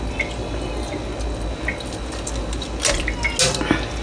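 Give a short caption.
Water splashing and dripping in a bowl as hands work raw whole chickens soaking in it, pulling fat from inside the birds: small scattered drips.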